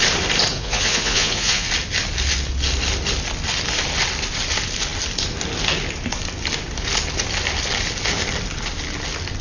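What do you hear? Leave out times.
Close, continuous crinkling and rustling of plastic and black nitrile gloves as gloved hands handle a tattoo machine, with a few sharper clicks and snaps along the way.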